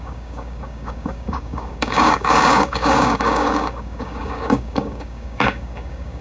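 Small metal clicks and a scraping rustle of about two seconds as fidget spinner bearings and buttons are pushed in and out of the spinner body by hand. A few sharper clicks follow, the loudest a little past the middle.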